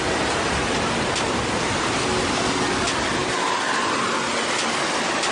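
Waterfall rushing in a steady, loud roar of falling water, heard close to the drop. The deepest part of the rumble falls away about two-thirds of the way through.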